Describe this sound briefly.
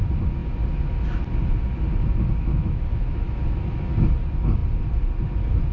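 TTC Flexity Outlook streetcar running on its rails: a steady low rumble with a thin steady hum above it and a few faint clicks.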